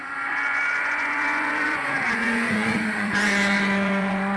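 Hillclimb race car's engine at high revs, growing loud as the car approaches on the wet road. Its pitch drops in steps twice around the middle, and a hiss joins in about two-thirds through.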